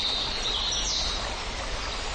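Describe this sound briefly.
Canaries and Lady Gouldian finches chirping: many short high calls, scattered and overlapping, over a steady background hiss.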